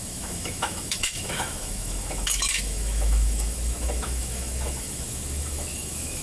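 Steel brake parts clinking and knocking: a few sharp metallic clinks, the loudest cluster about two seconds in, over a low rumble through the middle.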